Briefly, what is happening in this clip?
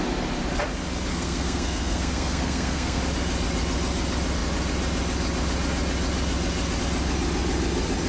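Twin-turbo Jaguar V12 idling steadily at about 800–900 rpm, with its ignition timing freshly corrected on a Megasquirt engine management system.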